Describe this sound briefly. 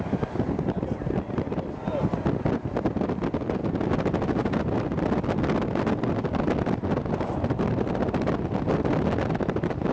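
Steady road and wind noise from a moving car, with wind buffeting the microphone.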